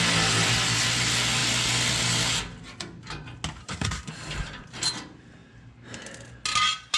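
Cordless power ratchet running steadily for about two and a half seconds as it spins out a 10 mm skid-plate bolt, stopping abruptly. Then scattered metal clicks and rattles as the loose bolt and panel are handled.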